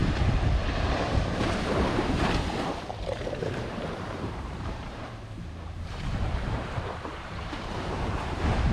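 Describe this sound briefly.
Surf washing onto a sandy beach, swelling and easing, with wind buffeting the microphone.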